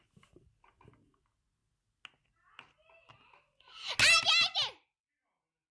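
A child's loud, high-pitched squeal lasting about a second, wavering in pitch, about three and a half seconds in. Before it, faint light taps of small plastic toy figures on a wooden tabletop.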